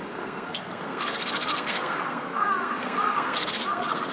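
Wild birds singing: one bird repeats short, curling whistled notes while another gives a rapid high trill in two bursts. A steady, faint background hiss runs underneath.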